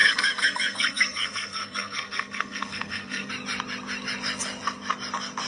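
An animal making a fast run of short, high chirping calls, about seven a second, over a steady low hum.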